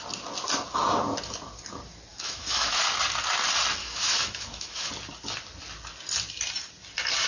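Dry broken instant noodles (Maggi) rustling and clicking as they are handled with a spoon in a bowl and tipped into a small clay pot: a string of short rustles and light clicks, densest about two to four seconds in.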